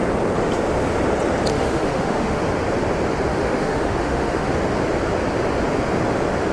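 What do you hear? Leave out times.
Steady rushing of a flowing creek, an even, unbroken wash of water noise.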